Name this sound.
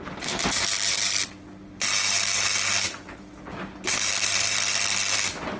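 welder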